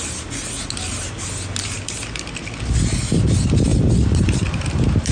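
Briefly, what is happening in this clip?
Aerosol spray paint can hissing in a run of short puffs.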